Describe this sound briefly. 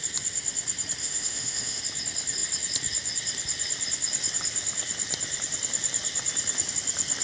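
Crickets chirping.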